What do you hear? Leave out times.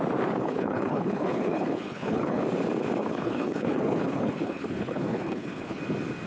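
A railroad crossing signal bell ringing in rapid, even strokes, faint under a loud, steady engine drone.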